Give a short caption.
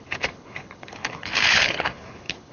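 .22 LR rimfire cartridges rattling and clicking against each other inside the hopper of a handheld magazine loader as it is tilted and shaken to line the rounds up and drop them into the magazine.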